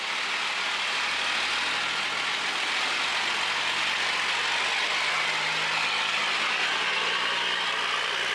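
Unimog truck's diesel engine running steadily as the truck is moved, its note shifting slightly a couple of times.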